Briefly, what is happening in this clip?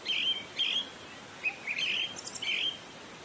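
Small songbirds chirping and twittering: a near-continuous run of short high calls and quick trills, broken by a few brief pauses.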